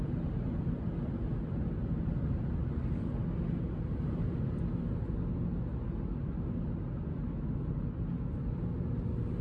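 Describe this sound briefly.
Steady road noise inside a car cabin at highway speed: a low rumble of tyres and engine with a faint steady hum.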